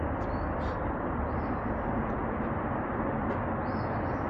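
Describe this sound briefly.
A steady rushing, hiss-like noise at an unchanging level, with a low hum beneath it.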